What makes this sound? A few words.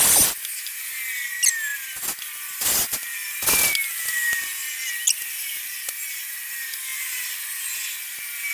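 power tool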